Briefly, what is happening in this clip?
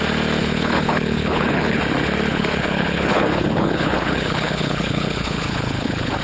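Motorcycle engine running hard at speed, heard from the rider's helmet camera, with wind noise rushing over the microphone.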